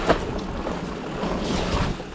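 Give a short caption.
Mountain bike descending a dirt forest trail: a steady rush of tyres on dirt and wind over the camera, with frequent sharp knocks and rattles as the bike hits roots and bumps.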